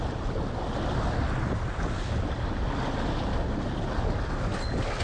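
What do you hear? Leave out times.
Wind buffeting the microphone over water rushing and splashing along the side of a boat under way.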